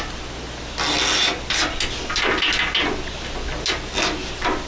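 Spline roller pressing rubber spline and screen mesh into the channel of a metal window-screen frame: a series of irregular rubbing, scraping strokes, the longest about a second in.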